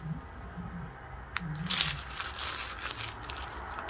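Small plastic zip-lock bags of square resin diamond-painting drills crinkling as they are handled, with scattered small clicks, busiest about two to three seconds in.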